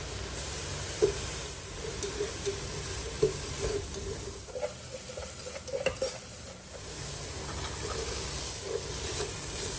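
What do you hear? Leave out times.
Vegetables and rice stir-frying in a nonstick pan: a steady sizzling hiss, with a spatula scraping and knocking against the pan now and then.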